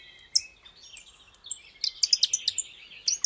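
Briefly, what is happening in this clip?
Several songbirds singing at once: overlapping chirps, quick trills and whistled phrases.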